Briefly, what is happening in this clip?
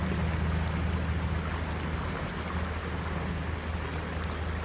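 Clear, shallow trout stream running over rocks: a steady rush of water.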